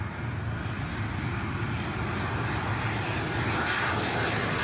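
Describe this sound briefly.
Two jet airliners flying low on final approach, one after the other.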